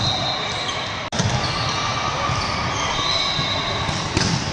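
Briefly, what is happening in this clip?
Volleyballs being hit and bouncing on a hardwood gym floor.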